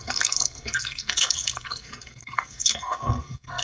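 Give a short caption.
Close-up eating sounds of a person chewing black bean sauce noodles (jajangmyeon): an irregular, continuous run of small wet mouth clicks and smacks.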